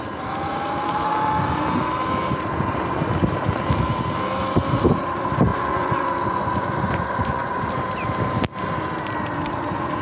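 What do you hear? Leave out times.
Electric bike's hub motor whining.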